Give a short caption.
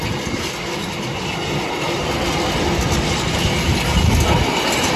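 A freight train of empty intermodal container flat wagons rolling past close by, wheels clattering over the rails.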